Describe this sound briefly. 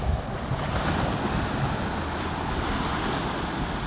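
A four-wheel-drive ute wading across a river crossing.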